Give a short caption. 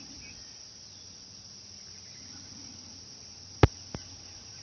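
A steady high insect trill, with a bird calling in two quick runs of short chirps.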